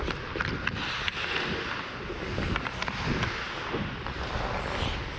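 Ice hockey skates carving and scraping on the ice, with scattered sharp clicks of sticks and puck, over a steady low rumble of movement on a player-worn GoPro.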